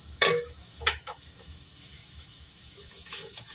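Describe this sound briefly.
Wooden spoon stirring sliced onions and spices in hot oil in a metal pot: a few sharp scrapes and knocks of the spoon against the pot, over faint sizzling of the frying.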